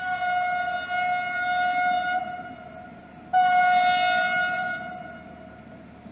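A horn sounds two long, steady single-pitched blasts, the first about two seconds long, the second starting about a second later, shorter and ringing out as it fades. A steady low rumble runs underneath.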